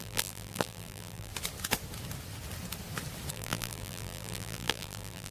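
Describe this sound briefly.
Wood fire in a fireplace crackling, with irregular sharp pops and snaps over a low, steady rumble of the flames.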